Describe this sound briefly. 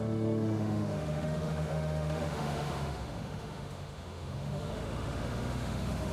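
Car engines running as lowered cars drive slowly past.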